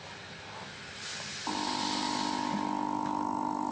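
Floor steam cleaner releasing steam with a hiss that grows stronger about a second in; a steady buzz from its pump joins partway through, and both cut off suddenly when the steam is stopped.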